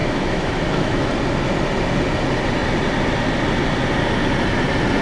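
Volkswagen Golf 1.6's engine idling, a steady hum heard from inside the cabin.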